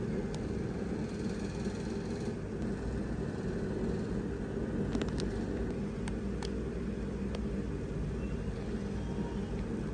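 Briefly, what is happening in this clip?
A steady low hum with a few faint, scattered clicks.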